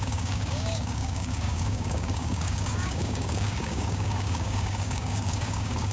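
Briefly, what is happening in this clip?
Supercharged dragster engines running loud and steady at the starting line.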